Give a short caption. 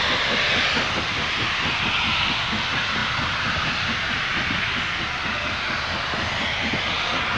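J94 'Austerity' 0-6-0 saddle tank steam locomotive working hard up a steep 1-in-50 gradient with a heavy train: a rapid, steady exhaust beat under a loud, rushing hiss of steam.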